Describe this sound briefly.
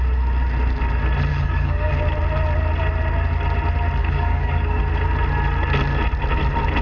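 Off-road kart engine droning steadily as the kart drives along a wet gravel road. The drone is loud and deep, with no let-up.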